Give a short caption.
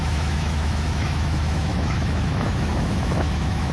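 Thames Clipper river boat under way, its engines running as a steady low drone under an even rushing hiss of water and wind.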